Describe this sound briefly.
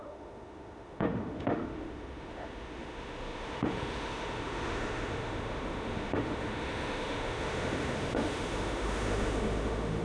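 Fireworks display.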